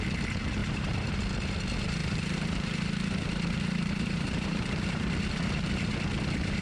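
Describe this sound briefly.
Racing kart's single-cylinder engine running at a fairly steady pitch, heard close up from the kart itself, with only small rises and dips in engine speed through the corner.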